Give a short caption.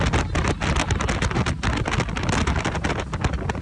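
Wind buffeting the microphone in rapid, irregular gusts, over the low rumble of outboard-powered boats running past at speed.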